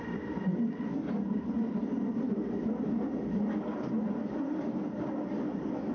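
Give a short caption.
Berlin U-Bahn GI/1E train pulling away from a station, heard from the driver's cab.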